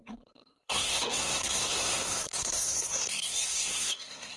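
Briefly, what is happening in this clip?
A few light clicks.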